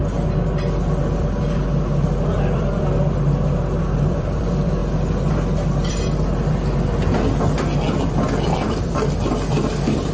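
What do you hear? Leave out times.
Steady low rumble and hiss of a commercial kitchen: high-output gas burners and the extraction fans running continuously.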